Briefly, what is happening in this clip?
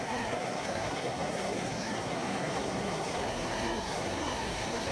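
Horn of an approaching Humsafar Express locomotive: a long blast and two shorter ones.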